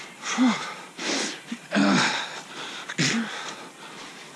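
A runner breathing hard in a steady rhythm: sharp puffing exhales, some with a short voiced grunt, about one a second.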